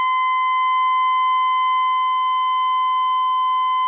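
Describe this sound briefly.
Federal Signal 612 six-horn rotating tornado siren sounding a steady single-tone alert in a test, insanely high-pitched with no rise or fall in pitch.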